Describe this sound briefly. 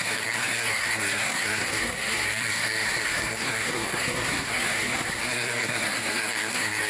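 Electric motors and propellers of a Y6 multirotor (six motors on three coaxial arms) running steadily in flight, a loud buzzing whine picked up by a camera hardmounted to the frame's landing gear.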